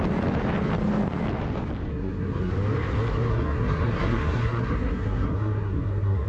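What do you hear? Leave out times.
Ski-Doo snowmobile engine running under way on a trail, its pitch rising and falling with the throttle.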